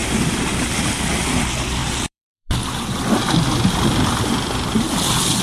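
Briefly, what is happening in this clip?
Bow wave rushing and splashing along the hull of a sailing yacht under way.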